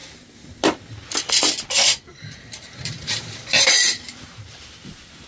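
Metal serving spoon clinking and scraping against a cooking pot while rice is scooped out: one sharp clink about a second in, a quick run of scrapes, then a louder scrape near the end.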